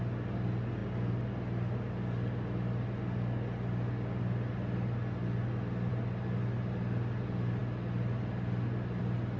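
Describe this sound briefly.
Steady low hum of a rolled-ice-cream machine's refrigeration unit running under its cold steel plate.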